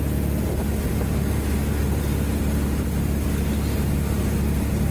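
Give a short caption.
Engine of a wooden passenger boat running steadily under way: a loud, even, low drone that never changes pitch, with water rushing along the hull.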